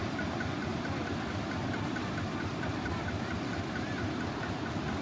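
A small engine running steadily at idle, with a light, regular high tick about five times a second.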